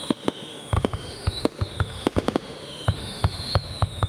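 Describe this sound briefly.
Fireworks finale.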